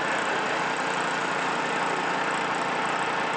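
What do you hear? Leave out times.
Small gasoline engine of a portable hydraulic rescue-tool power unit running steadily.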